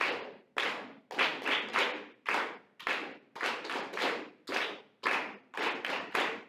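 Hands clapping a rhythm of eighth and quarter notes in steady time, about three claps a second with a few longer gaps, each clap ringing briefly in the room.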